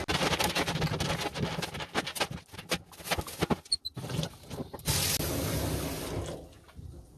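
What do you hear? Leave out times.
Tap water running into a stainless steel kitchen sink while wet hard candies are scooped and rinsed out by hand, with many sharp clicks and clatters.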